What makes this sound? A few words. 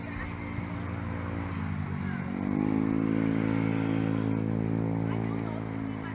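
engine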